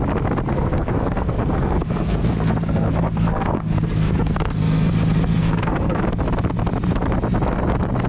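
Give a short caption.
Yamaha MT-09 Tracer's inline three-cylinder engine running at a steady cruise while riding, its hum shifting slightly in pitch, under heavy wind rush on the microphone.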